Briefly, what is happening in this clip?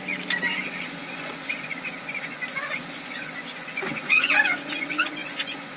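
Plastic candy wrappers crinkling and rustling as taffy pieces are peeled open by hand, in small irregular crackles.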